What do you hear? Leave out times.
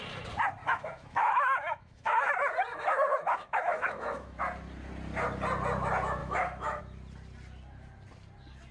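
A frightened dog yelping, whining and howling: a string of high, wavering cries with short gaps.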